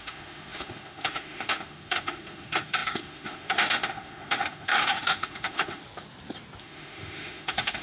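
Wire-mesh cage trap rattling and clicking irregularly as a trapped grey squirrel shifts about inside it, with a louder run of clatter about three and a half to four and a half seconds in.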